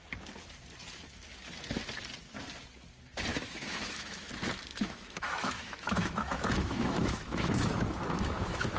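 Ice fishing gear being handled and packed close to the microphone: plastic clattering, knocks and rustling, much louder from about three seconds in.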